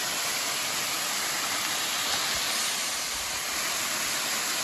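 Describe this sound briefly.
Small waterfall, not flowing much, falling steadily into its rocky plunge pool: an even, unbroken rush of water.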